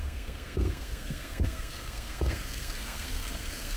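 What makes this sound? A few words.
water spout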